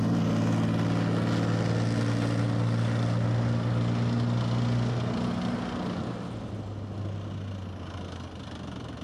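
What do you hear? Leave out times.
Leopard 2A7V tank's MTU V12 diesel running under load as the tank drives.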